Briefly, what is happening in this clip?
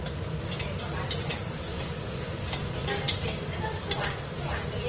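Minced ginger and garlic sizzling in hot oil in a wok while a metal spatula stirs and scrapes them, with frequent sharp clicks of the spatula against the wok.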